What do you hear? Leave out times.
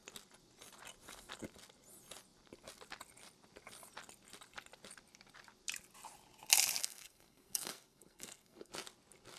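A person biting and chewing crusty fougasse bread: a run of crisp crunches.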